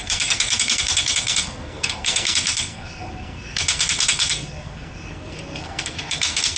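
Rapid ratcheting clicks, about ten a second, coming in four bursts from the opened HP LaserJet M26a laser printer's gear mechanism.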